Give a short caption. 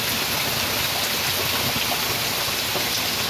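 Heavy rain pouring down steadily onto muddy, puddled ground and trees, a dense even hiss.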